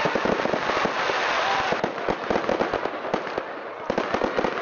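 Fireworks: a dense crackling hiss for about the first two seconds, then a rapid run of sharp bangs and crackles from bursting shells.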